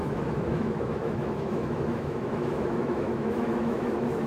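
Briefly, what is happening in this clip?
Toei Mita Line 6300-series subway train running between stations, heard from inside the car: a steady rumble of wheels and traction motors with a few steady hums.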